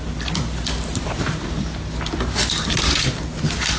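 A boxer-lab puppy and a schnauzer-cairn terrier mix play-wrestling on a dog bed over a hardwood floor: scattered light clicks and scuffles of paws and claws, with a cluster about two and a half seconds in and another about three and a half seconds in.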